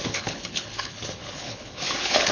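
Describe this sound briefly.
Cardboard box being opened by hand: the flaps rustle and scrape, with small clicks, as a cardboard inner tray is slid out.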